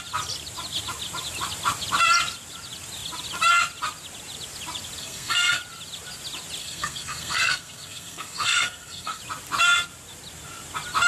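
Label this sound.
chicken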